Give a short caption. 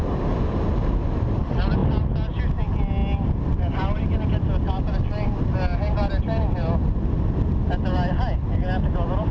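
Wind rushing over the camera microphone of a paraglider pilot in flight: a loud, steady low rumble that does not let up.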